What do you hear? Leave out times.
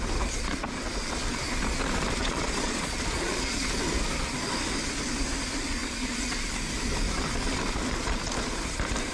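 Mountain bike riding a dirt jump trail, heard from a GoPro: wind rushing over the microphone and tyres rolling on dirt, with the bike rattling and clicking.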